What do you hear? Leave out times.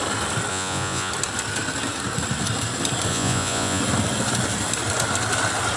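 Electric model train running on the layout track, its motor whirring with a steady high whine and its wheels clicking over the rails. The sound grows louder and fainter as the train comes nearer and moves away.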